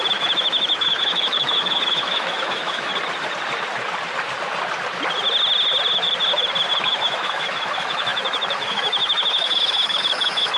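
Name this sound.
cricket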